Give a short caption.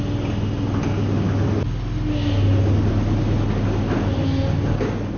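Engine of a homemade half-scale tank running under load while the tank drives on its hydraulic track drives, its note rising and falling as the tank manoeuvres.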